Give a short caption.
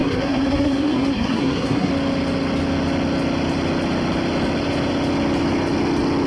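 John Deere forestry forwarder's diesel engine running steadily under load as the machine works bogged down in deep mud.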